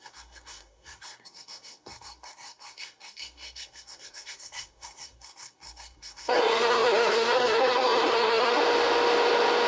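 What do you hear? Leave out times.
Short scratchy strokes of a file on cured gel nails.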